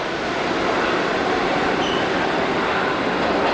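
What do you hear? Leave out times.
R44 subway train pulling out of an underground station: loud, steady noise of its motors and steel wheels on the rails, carried through the tunnel.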